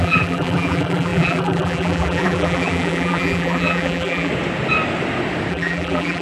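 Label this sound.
passenger train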